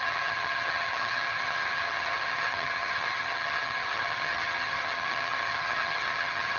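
A 1975 Solberga drill press running steadily while its drill bit cuts down into the bore of a steel gear to make a keyway. It gives an even motor whine with a thin high tone and a hiss, unchanging throughout.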